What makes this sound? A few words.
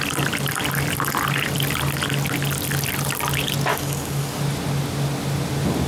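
pouring coffee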